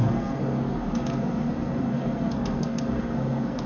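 Computer mouse button clicking: about eight sharp clicks in small quick groups, over a steady low hum.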